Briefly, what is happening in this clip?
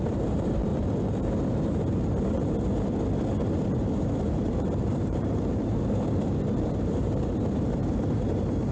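Inside the cabin of an MD-82 on its landing roll.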